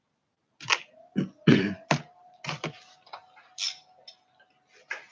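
Irregular sharp clicks and light knocks, starting about half a second in, from small bicycle parts being handled: a chain guide with its screws and stacked plastic washers being fitted to a mountain bike.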